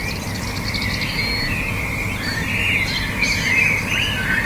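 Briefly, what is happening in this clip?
Dawn chorus: many songbirds singing and chirping at once in overlapping short phrases, over a faint steady low background hum.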